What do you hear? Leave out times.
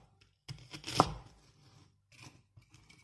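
Kitchen knife slicing through a peeled white onion on a wooden cutting board, each cut a crisp stroke through the layers and onto the board. The cuts come in irregular runs with short pauses between them.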